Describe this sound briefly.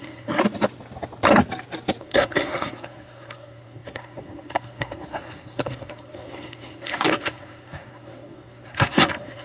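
Hands working around a mini fridge's compressor and wiring: scattered clicks, knocks and scrapes with rustling between them, over a faint steady hum.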